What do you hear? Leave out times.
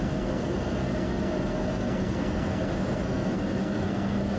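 Car cruising on a highway, heard from inside the cabin: steady tyre and engine noise with a constant low hum.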